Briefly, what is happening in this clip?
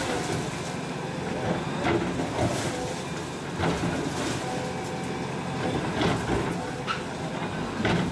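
JCB 3DX backhoe loader's diesel engine running under load, with repeated sharp knocks and clanks at irregular intervals as its backhoe bucket strikes and breaks the brick walls.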